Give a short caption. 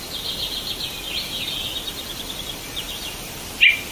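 A bird singing: faint high twittering.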